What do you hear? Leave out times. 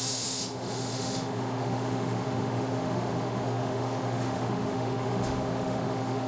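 Steady hum of laboratory equipment.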